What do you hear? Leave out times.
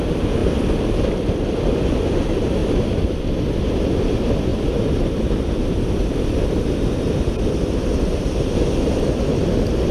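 Steady, loud wind buffeting an action camera's microphone on a bicycle descending at speed.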